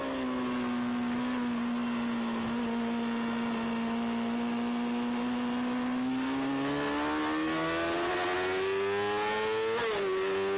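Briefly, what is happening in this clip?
Racing motorcycle engine heard onboard at high revs.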